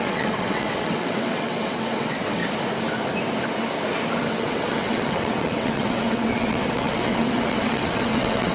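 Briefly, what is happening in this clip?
Diesel train passing.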